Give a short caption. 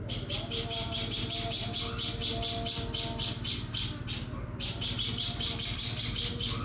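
A small caged songbird chattering.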